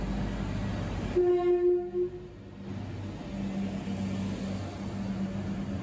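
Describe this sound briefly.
Diesel engines of a Class 175 diesel multiple unit droning as it runs slowly into the platform.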